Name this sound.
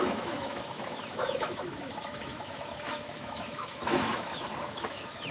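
pigeon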